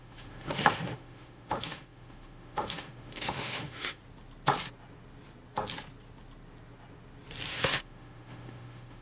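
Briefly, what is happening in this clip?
Onion being cut with a chef's knife on a wooden cutting board.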